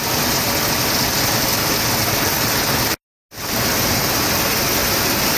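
Heavy rain falling, a steady, even hiss of rushing water. It cuts out to dead silence for a moment about halfway through, then carries on unchanged.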